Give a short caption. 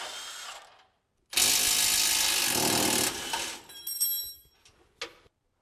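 Cordless impact wrench hammering in four bursts.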